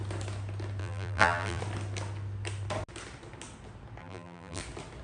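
A monkey handling a plastic snack packet and a plate on a tile floor: a run of sharp taps, knocks and crinkles, the loudest knock about one and a half seconds in.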